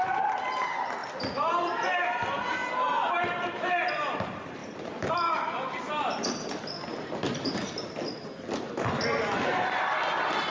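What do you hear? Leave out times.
Live basketball game in a gym: the ball thudding as it is dribbled on the court floor, with players and spectators calling and shouting over one another throughout.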